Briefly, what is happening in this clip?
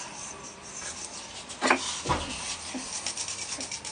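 Electric angle grinder with a sanding disc shaping a wooden axe handle: a loud high whine whose pitch dips again and again as the disc is pressed into the wood.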